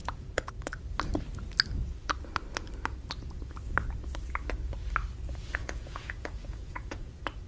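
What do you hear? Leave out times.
Close-miked mouth sounds of inaudible whispering.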